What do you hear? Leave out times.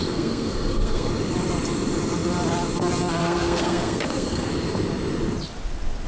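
Small backpacking canister gas stove burning at full flame under a pot of water being heated: a steady low rushing hiss.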